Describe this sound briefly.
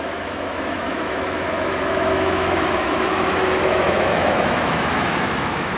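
Heavy diesel vehicles, a coach bus and trucks, passing on a highway.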